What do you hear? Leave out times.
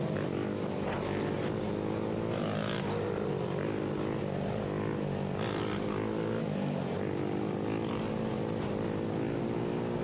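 Sport quad's engine running hard under the rider, its revs rising and falling several times as the throttle is worked and gears are changed.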